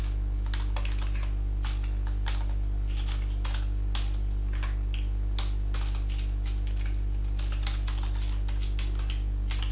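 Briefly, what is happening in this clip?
Typing on a computer keyboard: irregular runs of quick key clicks with short pauses, over a steady low hum.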